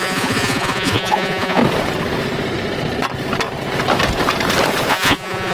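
A steady rush of wind and water, with a big walleye thrashing and splashing at the surface beside the boat as it is brought to the net. Two sharp knocks come about halfway through, then a short run of clattering knocks and splashes.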